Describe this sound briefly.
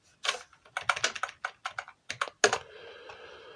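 Typing on a computer keyboard.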